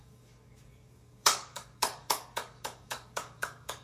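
One person clapping hands, sharp separate claps about four a second, starting about one and a half seconds in over a low steady room hum.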